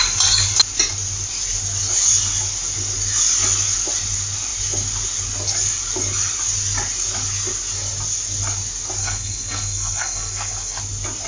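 Wooden spatula stirring and scraping a thick mango and besan mixture in a kadai, in many short strokes over a faint steady sizzle. Near the start, two sharp clinks of utensils about half a second apart as the besan paste goes in.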